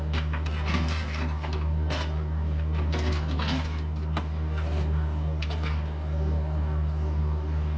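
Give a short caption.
Bobcat E26 mini excavator's diesel engine running steadily.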